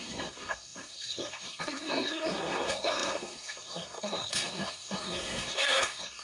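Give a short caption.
Chickens clucking on and off.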